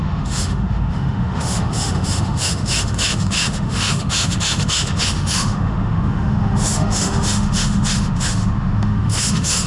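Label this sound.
hand tool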